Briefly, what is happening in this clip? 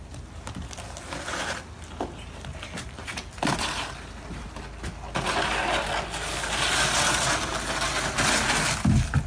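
A plastic snow shovel scraping slush across wet wooden deck boards, a long rasping scrape with a few knocks of the blade against the boards.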